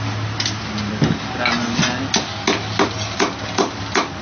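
Hand hammer striking red-hot spring steel on an anvil, a run of sharp metallic blows at about three a second beginning about half a second in. A steady low hum sits underneath.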